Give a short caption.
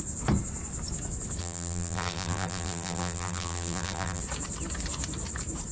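Steady high-pitched insect drone from the shoreline vegetation.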